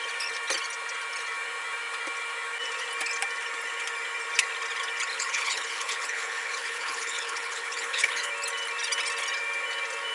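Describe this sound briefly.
A steady high-pitched whine from kitchen equipment, made of several unchanging tones, with scattered small clicks and taps of work at the counter.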